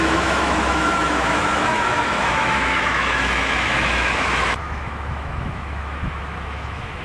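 Highway traffic: a loud steady roar of vehicles passing on the toll road, which drops off suddenly about five seconds in to a quieter, low traffic rumble.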